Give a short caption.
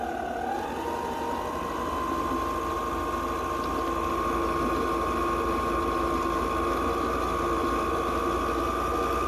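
Husqvarna Viking 610 sewing machine's electric motor running at speed to wind a bobbin on its side-mounted bobbin winder.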